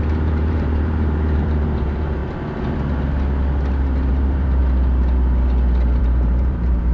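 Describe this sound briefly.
A four-wheel drive's engine running at low revs as it crawls down a steep dirt track, heard from inside the cab as a steady low drone with tyre and body noise over the gravel. The drone dips briefly a few times.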